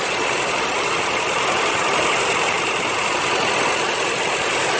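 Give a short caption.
Isuzu-built petrol engine of a 1995 Holden Rodeo running steadily at idle, with its new alternator/water pump belt turning.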